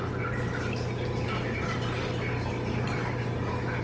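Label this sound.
fork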